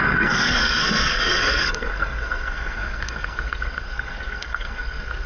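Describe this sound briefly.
Scuba diver breathing through a regulator underwater.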